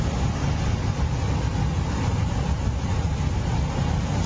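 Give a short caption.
Steady cockpit noise of a jet airliner in cruise: a constant low rumble and rush of air past the windscreen.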